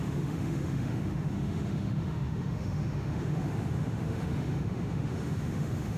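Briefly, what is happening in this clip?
Dense street traffic of auto-rickshaws and motorcycles running steadily at a level crossing, a constant low engine rumble.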